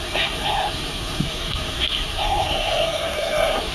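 Black-and-white kitten meowing: a few short mews, then one long meow that sinks slightly in pitch and drops away at the end. Two sharp clicks come between them.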